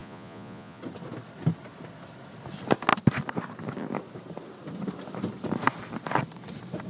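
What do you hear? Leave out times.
Automatic car wash heard from inside the car: water spray pattering on the glass and body, with irregular slaps and knocks as the cloth curtains and brushes sweep over the windows and roof.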